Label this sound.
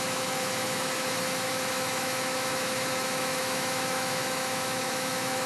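compressor engine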